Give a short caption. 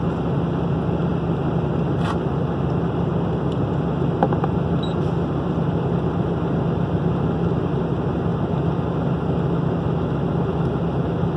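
Steady hum throughout.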